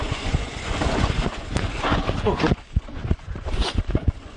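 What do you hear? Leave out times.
Wind buffeting an action camera's microphone while a mountain bike rides a rough dirt singletrack.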